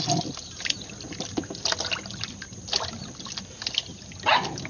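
Water sloshing and trickling in a metal basin as hands rub and turn wild figs to wash them, with irregular small splashes and clicks and one louder swish near the end.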